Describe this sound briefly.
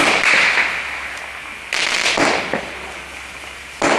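Diamond Feuerwerk 'Tropical Fire' consumer fireworks cake firing shot after shot.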